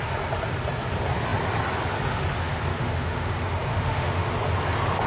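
Car engine and road noise heard inside the cabin: a steady low hum.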